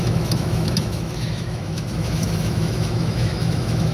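Steady low hum of a rooftop air-conditioning unit running, with a few faint clicks.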